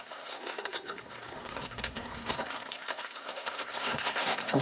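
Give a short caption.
Clear plastic parts bag being handled and crinkled, with a few sharp clicks of small metal parts set down on a workbench.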